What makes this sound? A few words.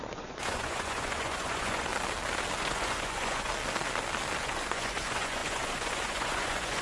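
rain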